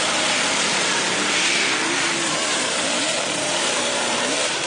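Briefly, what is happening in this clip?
Enduro dirt bike engines revving hard and unevenly under load on a steep dirt climb, the pitch rising and falling as the throttle is worked.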